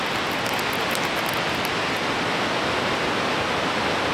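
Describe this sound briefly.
Steady rush of a river flowing, with a scattering of short, sharp clicks and pops over it.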